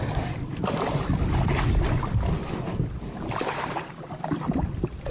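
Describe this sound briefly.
Water splashing in irregular bursts beside a small fishing boat as a hooked snook thrashes at the surface while it is brought in, with wind rumbling on the microphone.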